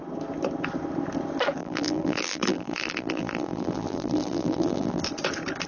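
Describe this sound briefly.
Small plastic and metal parts of a car distributor's igniter module clicking, scraping and rattling as they are worked loose by hand, in irregular short bursts.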